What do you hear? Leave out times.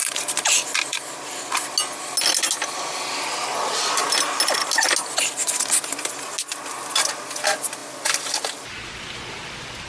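Irregular metallic clinks, knocks and rattles of brake hardware and hand tools as a new rear brake rotor and caliper bracket are fitted to a car's wheel hub.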